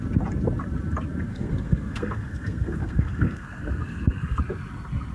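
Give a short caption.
A quadcopter drone's propeller whine, faint and slowly falling in pitch as it flies away, over steady wind buffeting the microphone and several sharp knocks.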